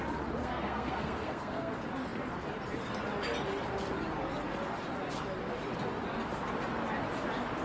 Naschmarkt Stand, Linke Wienzeile, Wien, Österreich - along the cafe & restaurant side
naschmarkt: walk along the cafes & restaurants side, people sitting outside in the spring sun
9 February, 15:11